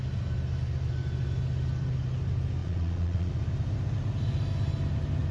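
Union Pacific diesel locomotive's engine running with a loud, steady, deep drone as it approaches and draws level.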